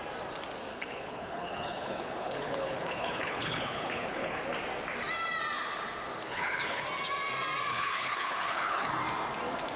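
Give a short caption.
Busy badminton-hall din from several matches at once: sneakers squeaking on the wooden courts and scattered voices, echoing in the large hall.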